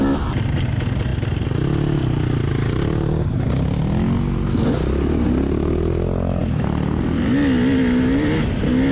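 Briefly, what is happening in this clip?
Dirt bike engine revving up and down as it rides a rough trail.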